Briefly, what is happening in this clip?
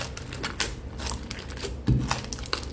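Hands squishing and kneading fluffy slime packed with candies and sprinkles: a constant run of irregular sticky crackles, pops and small crunches.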